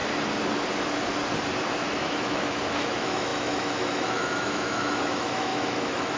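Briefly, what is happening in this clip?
Taipei Metro C371 train at the platform.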